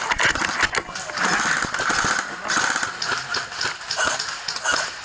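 Airsoft gunfire: rapid clicking shots, bunched into several short bursts of automatic fire with single cracks scattered between them.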